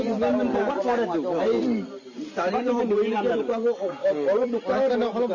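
Loud human voices talking, with a brief lull about two seconds in.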